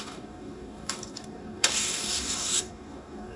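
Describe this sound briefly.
Metal spoon smoothing and pressing cooked vermicelli in a stainless steel pan: a few soft scraping strokes, faint.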